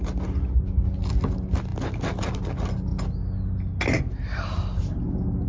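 Pizza cutter wheel cutting through a deep-dish pizza's crust on a stone board: a run of small crackling clicks, with one sharp knock about four seconds in.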